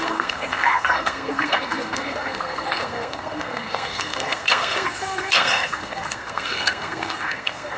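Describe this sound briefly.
Close handling of a plate of tacos while eating: scattered sharp clicks and scrapes of plate and cutlery near the microphone, over faint background voices.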